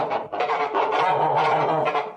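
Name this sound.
chickens and cows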